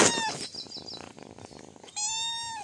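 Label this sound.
cat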